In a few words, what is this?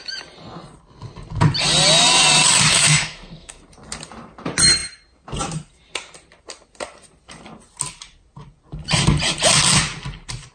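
power screwdriver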